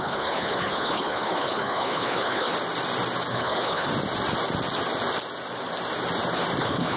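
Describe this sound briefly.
Heavy rain falling steadily, a dense even hiss of drops hitting the ground, vehicles and roofs.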